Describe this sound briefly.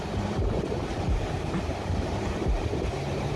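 Ocean surf breaking on the beach, a continuous low rush, mixed with wind rumbling and gusting on the phone's microphone.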